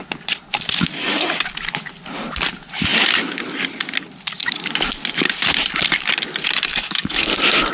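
Tree-climbing gear handled close to the microphone: a carabiner and sling clipped around the trunk and a rope worked through its hardware, giving irregular sharp metal clicks and clinks over close rustling of rope, clothing and branches.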